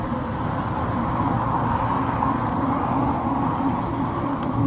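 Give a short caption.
Steady wind noise on the microphone and tyre noise from a Cannondale Prophet mountain bike rolling along a paved path.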